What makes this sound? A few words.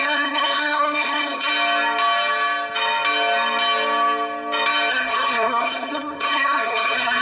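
church bell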